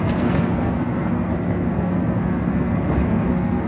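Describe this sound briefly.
Vehicle engine and road noise heard from inside the cab while driving at highway speed: a steady drone.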